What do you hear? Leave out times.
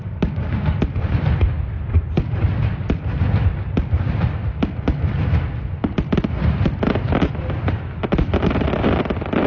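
Fireworks display.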